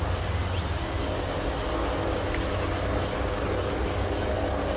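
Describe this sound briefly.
Insects trilling steadily in a high, fast-pulsing chorus, over a low wind rumble on the microphone.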